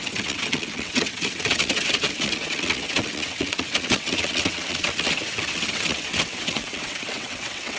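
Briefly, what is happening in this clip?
A mass of live crabs pouring out of a bag into a cooler.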